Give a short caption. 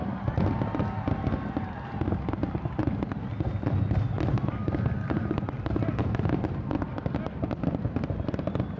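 Aerial fireworks display.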